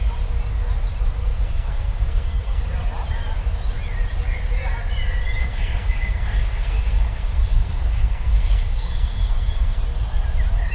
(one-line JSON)
{"title": "Berlin, Buch, Mittelbruch / Torfstich - wetland, nature reserve", "date": "2020-06-18 21:00:00", "description": "21:00 Berlin, Buch, Mittelbruch / Torfstich 1", "latitude": "52.65", "longitude": "13.50", "altitude": "55", "timezone": "Europe/Berlin"}